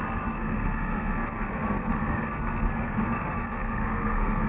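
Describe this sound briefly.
Lamborghini Gallardo LP 570-4 Superleggera's V10 engine running steadily at moderate revs while the car drives, its note rising and falling gently with the throttle.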